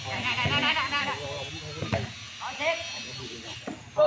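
Volleyball rally: the ball is struck with a few sharp slaps, about a second apart, while players and spectators shout.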